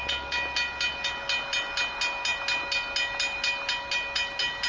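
Railway crossing warning bell ringing in a quick, even rhythm of about four strokes a second, each stroke ringing on. It signals that the crossing has activated for an approaching train, just before the gates come down.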